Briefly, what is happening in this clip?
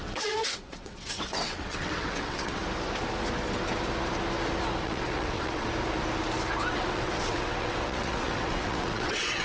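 Kuo-Kuang MCI 96A3 coach idling while stopped in traffic, heard inside the cabin: a steady low drone with a constant hum tone.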